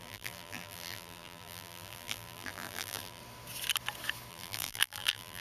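Boston Terrier puppy tearing at and chewing grass: a string of small crisp crunches and clicks, irregular at first and coming thick and fast in the second half.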